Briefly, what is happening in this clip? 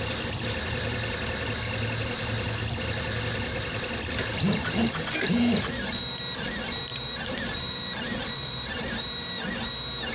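Velleman K8200 3D printer running a print: a steady hum from its fans and stepper motors.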